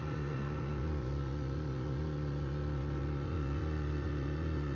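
Mercury 6 hp outboard motor running steadily at full throttle, pushing a loaded inflatable dinghy that fails to get up on the plane; the owner suspects the motor needs a service.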